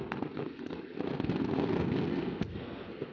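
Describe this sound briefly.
Large fireworks display: a dense, near-continuous run of shell bursts and crackling bangs, with brief lulls a few times.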